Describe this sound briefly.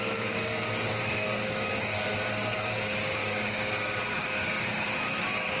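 Steady outdoor background noise: an even hiss with a faint hum underneath and no distinct events.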